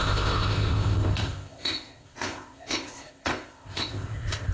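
A motorbike engine rumbles past and fades out after about a second and a half. Then a hammer strikes metal in a steady run of about two blows a second, each blow ringing briefly, with a few lighter taps near the end.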